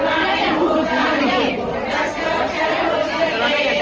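Several women talking at once, an overlapping chatter of voices in a room.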